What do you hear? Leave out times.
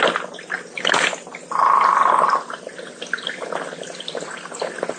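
A small songbird bathing in a shallow pond.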